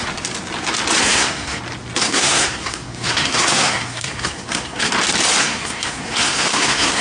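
Newspaper rustling and crinkling in irregular bursts as a golden retriever bites it and pulls it about with its mouth.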